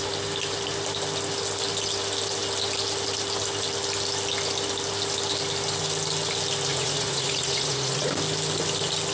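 Cubed potatoes frying in hot mustard oil: a steady sizzle with small scattered crackles, over a steady low hum.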